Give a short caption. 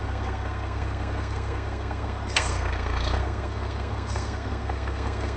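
Diesel engine of a 4x4 trial truck working at low speed as it crawls through a deep rut, its note rising and falling several times. Short hisses come at intervals.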